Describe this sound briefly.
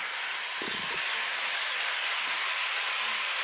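Märklin model train running on the track.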